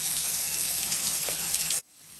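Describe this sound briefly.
Marinated fish steaks shallow-frying in coconut oil in a pan: a steady sizzle with fine crackles.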